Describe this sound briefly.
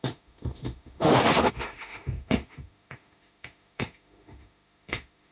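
A cat scrambling and pouncing on a quilted bedspread.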